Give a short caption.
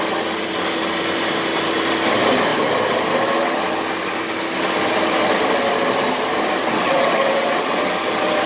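Vermeer stump grinder running under load, its cutter wheel grinding into a stump and throwing wood chips.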